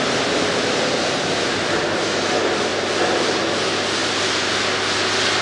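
Steady workshop machinery noise, an even rushing sound over a low steady hum.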